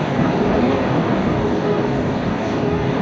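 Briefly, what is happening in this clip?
Ceiling panel roll forming machine running, its steel forming rollers drawing a sheet-metal strip through; a steady, loud mechanical noise with a faint steady hum.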